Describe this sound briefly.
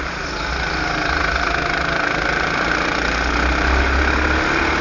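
Go-kart engine heard from on board, its pitch climbing on the straights and dropping each time the driver lifts for a corner, several times over.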